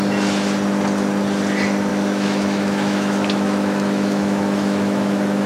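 A steady low hum with a few overtones over faint hiss, unchanging throughout.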